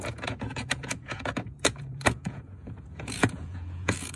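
Ratchet wrench with a socket on an extension clicking in short irregular runs as it tightens the shifter mounting bolts.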